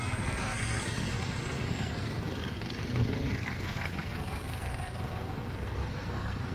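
Steady street traffic noise with motor vehicle engines running.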